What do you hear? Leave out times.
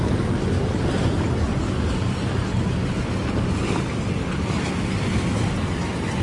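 Steady low rumble of an idling boat engine, with wind buffeting the microphone and water sloshing.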